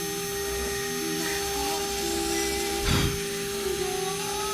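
CNC router spindle running with a steady high whine while its bit engraves an outline into a flat sheet, with lower tones that shift in pitch as the head moves along the cut. A brief thump about three seconds in.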